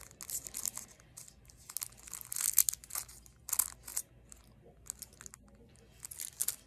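A chocolate bar wrapper crinkling as it is handled and snipped open with scissors: an uneven run of short crackles and clicks, busiest about two and a half seconds in.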